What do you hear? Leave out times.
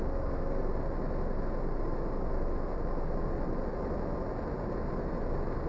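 Home-built H-frame quadcopter's four brushless motors and propellers humming steadily at one pitch while it hovers.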